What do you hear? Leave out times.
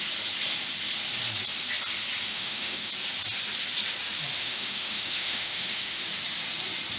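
Hot oil sizzling in a frying pan: a steady, even hiss.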